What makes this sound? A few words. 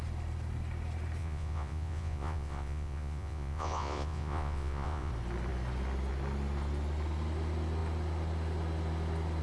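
aircraft engine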